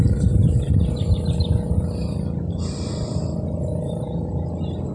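Birds chirping: a quick run of about five high chirps about a second in and a short hissing call around three seconds, over a steady low rumble with a few dull thumps in the first second.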